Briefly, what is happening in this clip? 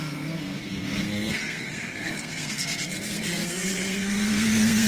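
Motocross bike engine revving hard around a dirt track, its pitch climbing and falling as the rider works the throttle and gears.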